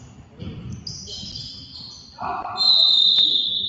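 Sports shoes squeaking on a sports hall floor during futsal play: a run of high-pitched squeaks, the longest and loudest about three seconds in, with a single sharp knock partway through.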